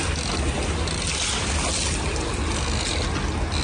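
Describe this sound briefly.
Mercury outboard motor running steadily at low speed, a low hum, with water splashing at the boat's stern in several short bursts.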